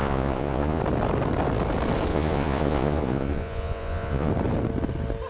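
Loud wind and road noise from a car travelling on a motorway, with a Yamaha R6 sport motorcycle riding alongside. A steady engine tone comes through briefly a little past the middle, and the rush drops away suddenly near the end.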